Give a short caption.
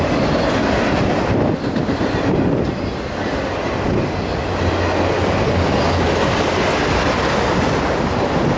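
Freight train cars rolling past: a steady, loud rumble of steel wheels on the rails with clickety-clack.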